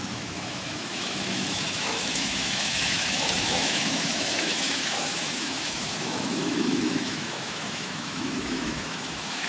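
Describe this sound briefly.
Guinea pigs munching fresh garden weeds and grass: a steady, crisp crackle of chewing and rustling stems that swells and fades.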